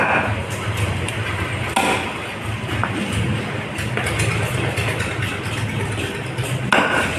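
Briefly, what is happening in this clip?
A cleaver chopping grey emperor fish into pieces on a chopping block.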